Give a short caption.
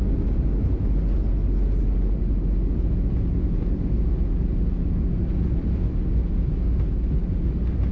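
Airbus A320 cabin noise while taxiing: a steady deep rumble of engines and airflow.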